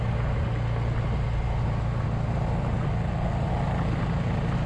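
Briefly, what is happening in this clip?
Motorcycle engine running steadily at cruising speed on the open road, mixed with wind and tyre noise, as heard from a camera on a moving motorcycle.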